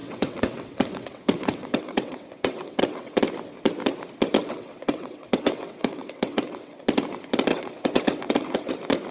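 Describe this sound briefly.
Fireworks display going off.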